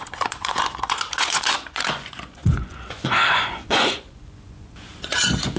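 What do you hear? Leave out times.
Rubber balloon being peeled off a set gelatine shell: rapid crackling and crinkling as the gelatine sticks to the balloon and cracks away with it.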